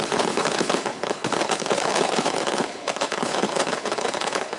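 Aerial fireworks bursting overhead: a dense run of rapid pops and crackles, easing briefly around three seconds in before picking up again.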